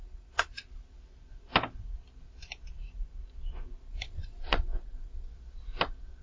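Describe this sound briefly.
Computer mouse clicking.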